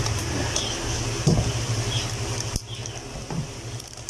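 Handling noise from a sneaker being wrapped with rubber bands to clamp its freshly glued sole: soft scratchy rubbing with a few sharp clicks, one about one and a half seconds in and one near three seconds.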